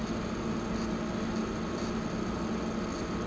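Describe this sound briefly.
Steady room tone: a low, even hum and hiss with no distinct events.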